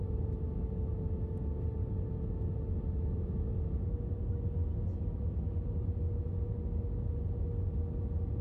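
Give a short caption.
Jet airliner cabin noise heard from a window seat over the wing: a loud, steady rumble of turbofan engines and rushing air.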